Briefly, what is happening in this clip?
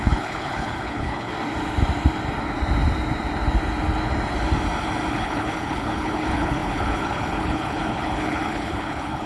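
Case IH Quadtrac 540 crawler tractor's diesel engine working steadily under load while pulling a six-furrow plough, heard across the field and growing gradually louder, with wind buffeting the microphone.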